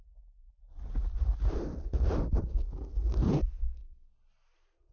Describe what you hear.
Microphone foley - bumps, thumbs, touching cables, unplugging XLR, windscreen
Foley sounds. Neumann TLM 103 microphone being adjusted, its cables bumped, tapping on the windscreen, removing the windscreen, tapping on the microphone, tapping on the pop filter, putting windscreen on, turning microphone, the XLR cable being unplugged and then plugged back in.
Good sounds for stand up comedy, concert scenes, karaoke, general microphone maintenance.